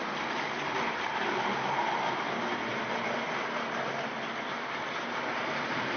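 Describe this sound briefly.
O gauge model trains running on the layout's track.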